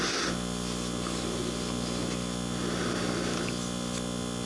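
Steady electrical mains hum from the sound system. A brief hiss comes just after the start, and a couple of faint clicks come near the end.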